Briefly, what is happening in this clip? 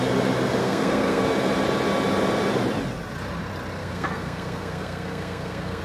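CASE TX170-45 telehandler's diesel engine running, revving up and down several times as the machine manoeuvres.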